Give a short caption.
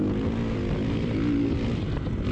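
Motocross dirt bike engine running hard under riding load, its pitch rising and falling as the throttle is worked through the corners.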